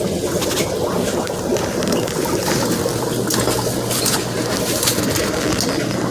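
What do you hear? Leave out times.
Aquarium water bubbling and trickling from filters and aeration, over a low steady hum, with a few faint clicks.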